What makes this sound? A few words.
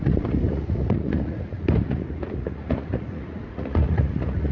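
fireworks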